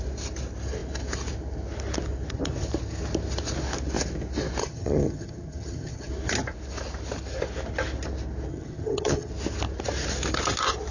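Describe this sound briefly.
Scattered metallic clicks, clinks and knocks of hand tools and parts being handled in a car's engine bay.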